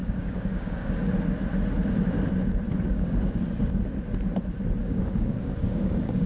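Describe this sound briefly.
Steady wind rush on the microphone of a camera riding on a road bike at about 25 to 30 mph.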